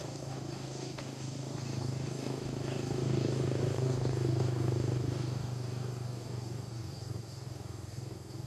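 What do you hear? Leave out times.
Steady high-pitched insect drone.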